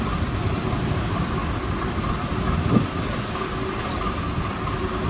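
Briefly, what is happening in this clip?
DB Class V 65 diesel locomotive running at low speed while hauling a short train of passenger coaches, its diesel engine steady, with wheels on the rails.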